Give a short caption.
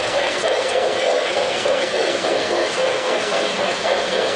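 O-gauge three-rail model trains running past: a steady rolling rumble and whir of metal wheels and motors on the track, with light clicking over the rail joints.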